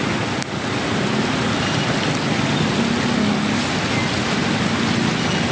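Traffic moving slowly through a flooded road: a steady wash of water churned up by tyres, with a low engine hum underneath.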